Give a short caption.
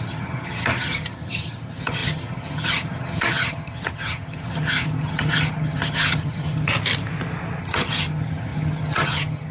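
Kitchen knife slicing tomatoes on a plastic cutting board.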